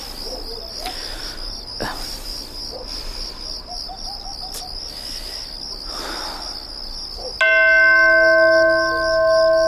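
Crickets chirping steadily in a high, pulsing trill; about seven and a half seconds in, a bell is struck once, loudly, and rings on with several clear tones that slowly fade.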